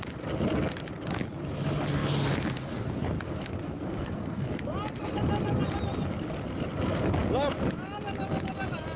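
Wind rushing over the microphone of a bicycle moving fast along a road, over a steady hiss of tyre and road noise. A brief voice is heard about seven seconds in.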